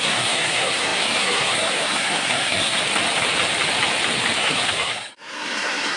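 Fast-flowing muddy floodwater giving a steady, loud rush. The sound cuts out for a moment about five seconds in, then resumes.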